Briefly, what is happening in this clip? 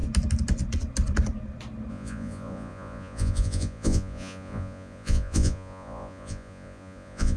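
Typing on a computer keyboard: irregular runs of key clicks.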